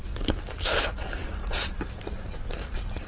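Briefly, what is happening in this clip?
Close-miked biting and chewing of a sauce-coated chicken drumstick: irregular bites and wet chewing sounds, with an occasional crunch.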